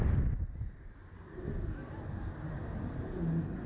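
Wind rushing over the microphone of a camera mounted in a swinging Slingshot ride capsule, with a loud low buffeting gust at the start that settles to a steadier rush.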